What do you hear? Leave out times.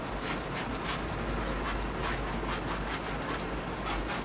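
Paintbrush scrubbing and dabbing acrylic paint onto a stretched canvas in quick, irregular scratchy strokes.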